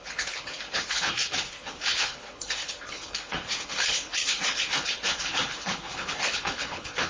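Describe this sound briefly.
Knife cutting into a freshly baked onion-and-leek tart with a pizza-dough crust in a metal baking tray: a quick run of crunching clicks and scrapes as the blade saws through the crust.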